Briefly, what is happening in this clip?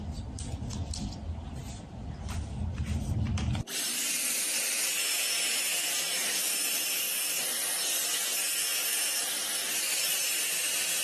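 Dyson Airwrap hair styler blowing air.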